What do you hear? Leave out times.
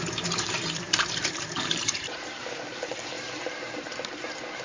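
Water from a garden hose runs into a stainless steel sink and splashes over a vegetable that is being rubbed clean by hand.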